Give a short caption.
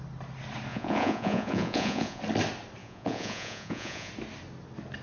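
Hands handling a cardboard shipping box: rubbing and patting over its packing tape.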